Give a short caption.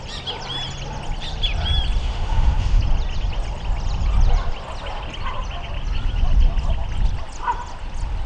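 Marsh ambience: wind rumbling on the microphone under a steady, high, rapidly ticking chorus of small animals.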